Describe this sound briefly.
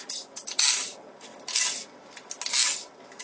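Repeated short metallic clicks and clinks, in irregular bursts, from a hand tool on the bolts and from the steel clutch parts being handled as an old South Bend clutch pressure plate and disc are unbolted and pulled off the flywheel.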